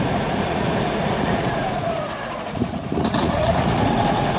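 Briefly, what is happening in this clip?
Diesel railbus horn sounding two short blasts.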